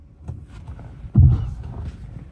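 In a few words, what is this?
car engine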